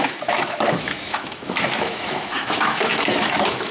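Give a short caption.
Rubber serpentine belt being worked up off the pulleys and out of a V6 engine bay by hand, with no engine running. It makes irregular rustling, scraping and light knocks as the belt and hands brush against hoses and plastic covers.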